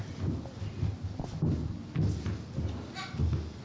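Irregular low thumps and shuffling of children's footsteps as they walk off the platform, in a large hall, with a brief faint child's voice about three seconds in.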